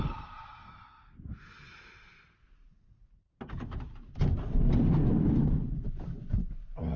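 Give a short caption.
Sliding side door of a Chevrolet Astro camper van being opened from inside. Two brief scraping, rustling sounds come first.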